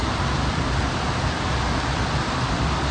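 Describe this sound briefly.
Water pouring over a stepped stone cascade into shallow pools.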